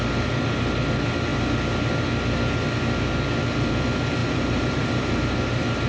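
A steady low mechanical drone with a faint, steady high whine above it.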